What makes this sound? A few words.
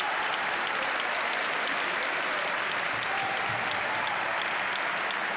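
crowd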